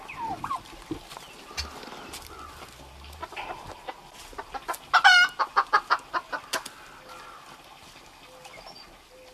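A strutting domestic tom turkey: a low drumming hum about one and a half seconds in, then a loud rapid warbling gobble about halfway through, followed by a quick run of short clucking calls from the flock.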